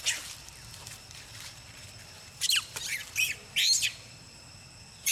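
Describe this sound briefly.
A young long-tailed macaque squealing shrilly.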